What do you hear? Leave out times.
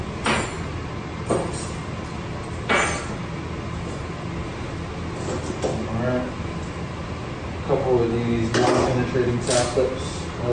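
Metal surgical instruments set down on a draped instrument table.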